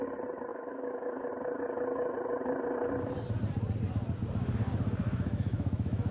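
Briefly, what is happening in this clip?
Off-road motorcycle engines running.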